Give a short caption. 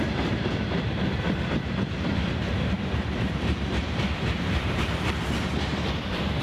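Freight cars of a mixed freight train, open hoppers and tank cars, rolling past close by: a loud, steady rumble of steel wheels on the rails.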